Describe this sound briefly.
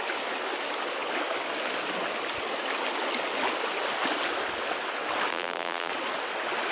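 Shallow mountain stream running over a rocky, gravelly riffle: a steady rushing of water.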